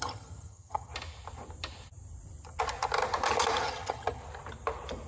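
Metal parts clicking and clinking as a new starter motor and its mounting hardware are handled and seated on a lawn tractor engine, with a quick run of rattling clicks about two and a half seconds in.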